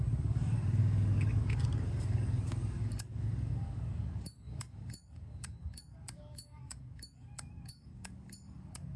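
Titanium-plated 1995 Zippo lighter's lid being flicked open and snapped shut over and over, a run of sharp metallic clacks with a bright ring, about three a second, starting about halfway through. Before that, a steady low rumble.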